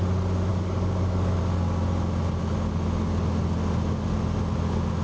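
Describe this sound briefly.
Cessna 182's six-cylinder piston engine and propeller droning steadily as heard inside the cabin during the landing approach.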